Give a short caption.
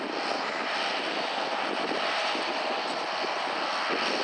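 John Deere tractor running steadily at working speed, pulling a Claas rotary rake through cut grass. The sound grows gradually louder.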